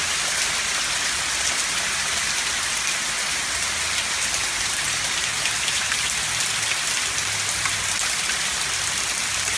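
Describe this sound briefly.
Steady rain falling on a wet asphalt driveway and garden plants, an even hiss with many sharp drop hits close by.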